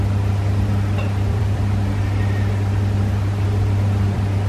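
A steady low hum with a faint even hiss over it, unchanging throughout.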